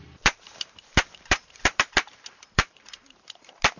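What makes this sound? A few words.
gunshot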